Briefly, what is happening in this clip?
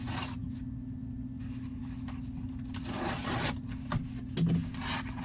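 Cardboard box and packaging being handled and slid apart, with scraping and rustling in scattered bursts, over a steady low hum.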